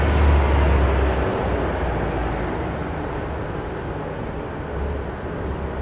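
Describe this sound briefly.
City bus passing close by on the street.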